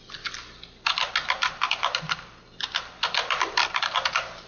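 Typing on a computer keyboard: two short runs of keystrokes with a brief pause between them, as a word is typed into one field and then into the next.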